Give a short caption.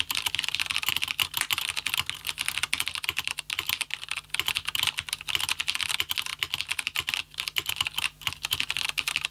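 Fast, continuous typing on a Corsair Strafe mechanical keyboard with Cherry MX Brown switches and thin double-shot ABS keycaps: a dense run of keystroke clacks.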